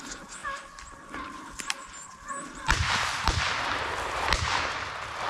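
Gunshots: a fainter crack about one and a half seconds in, then three sharp shots about two and a half, three and a half and four and a half seconds in, each trailing into a rolling echo.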